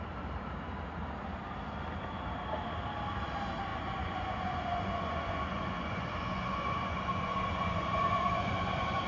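Electric S-Bahn multiple unit, a Bombardier Talent 2, running into the station and slowing. Its traction motors give a whine that falls in pitch, and the train grows steadily louder as it nears.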